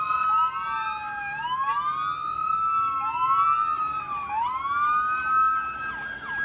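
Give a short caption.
Several emergency vehicle sirens sounding at once.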